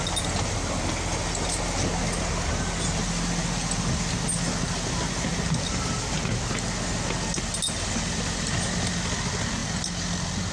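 Miniature railway train running along its track behind the diesel-outline locomotive No. 6610: a steady low hum from the locomotive, with scattered clicks and light knocks from the wheels on the rails.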